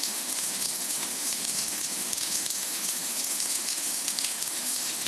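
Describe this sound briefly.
Rain falling steadily on a wet asphalt road and grass, a dense hiss of drops.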